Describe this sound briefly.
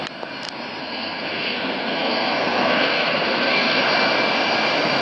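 Boeing 747 jet engines as the airliner comes in to land. The roar builds and is loud as the plane goes by, with a high whine that falls in pitch.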